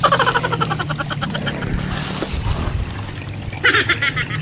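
An animal calling in a rapid, pulsing trill: one call of about a second and a half, then a shorter one near the end.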